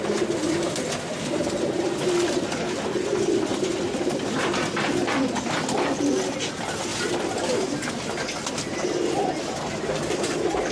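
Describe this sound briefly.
A flock of domestic pigeons cooing continuously, overlapping into a steady murmur, with many sharp clicks and taps of beaks pecking feed off the boards.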